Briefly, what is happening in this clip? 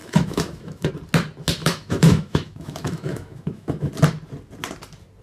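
Hands picking at and pulling packing tape on a heavily taped cardboard box.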